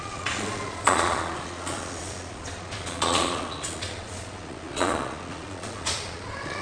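Blue geometric inset pieces knocking against a wooden tray as a child picks them up and sets them down: about four sharp knocks, each with a brief ringing after it, over a steady low hum.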